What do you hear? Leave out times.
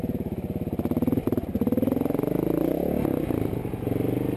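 Trials motorcycle engine revving up and falling back over and over in short bursts of throttle as the bike climbs over rocks and dirt.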